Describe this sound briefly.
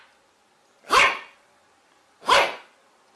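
Dogs barking.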